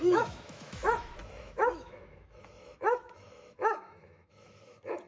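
A Bakarwal livestock guardian dog barking, six deep barks about a second apart, the last one quieter.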